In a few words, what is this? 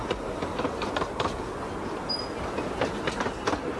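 train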